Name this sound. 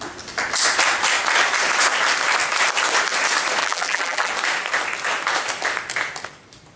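audience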